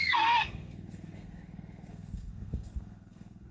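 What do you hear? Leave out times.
A child imitating a bird call.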